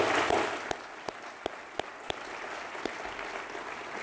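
Audience applause, a dense round of clapping that thins to a few scattered claps about a second in and dies away by about three seconds.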